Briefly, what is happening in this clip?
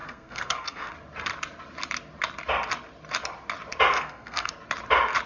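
Clockwork toy car motor in a clear plastic housing clicking and ratcheting as it is worked by hand, in a dense, irregular run of sharp clicks, some louder than others. Its gearing has been roughened by sand that got inside.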